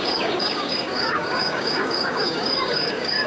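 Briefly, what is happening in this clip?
Crickets chirping in a steady, evenly pulsing high trill, with scattered bird calls over a soft wash of the sea.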